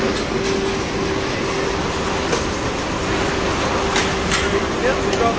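Steady machinery hum of an industrial dismantling hall, with one constant tone, and a few scattered clicks and knocks from work at the benches.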